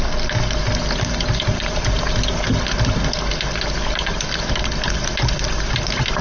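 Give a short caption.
A frozen loempia (spring roll) deep-frying in hot oil in an electric deep fryer: steady sizzling and bubbling, dotted with frequent sharp crackles and pops.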